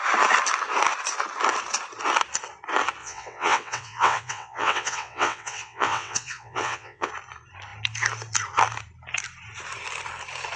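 Crunching and chewing of big mouthfuls of frozen berry shaved ice coated in matcha milk powder: a quick run of sharp crunches, several a second.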